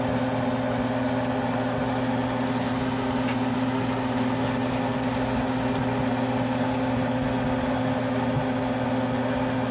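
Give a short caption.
Steady hum of an electric fan motor running at one constant pitch.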